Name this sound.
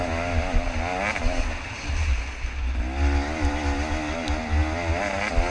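dirt bike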